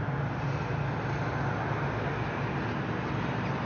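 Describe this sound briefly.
2TE10U diesel locomotive's 10D100 two-stroke opposed-piston diesel engines working under load.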